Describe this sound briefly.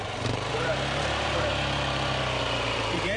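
Dirt bike engine running steadily.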